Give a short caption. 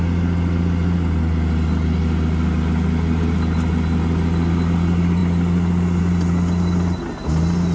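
Komatsu crawler bulldozer's diesel engine running under load as the blade pushes soil and rock, a steady low drone.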